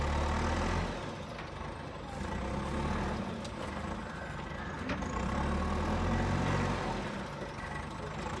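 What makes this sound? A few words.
backhoe loader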